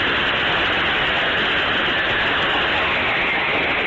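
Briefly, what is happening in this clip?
Loud, steady rushing noise with no distinct tones or beats.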